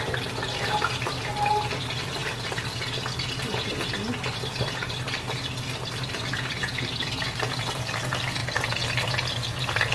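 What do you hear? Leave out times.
A whole fish shallow-frying in hot oil in a wok: steady sizzling with crackling spatter.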